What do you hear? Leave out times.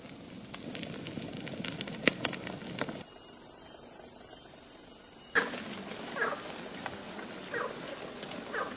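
Wood campfire crackling.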